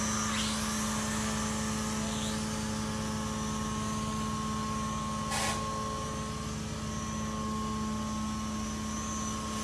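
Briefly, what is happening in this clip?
Small foldable toy quadcopter drone in flight, its propellers buzzing steadily with a high whine that wavers as it manoeuvres.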